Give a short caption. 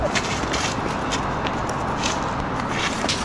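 Wind buffeting the microphone, with scuffling footsteps and short knocks scattered through it from a fight.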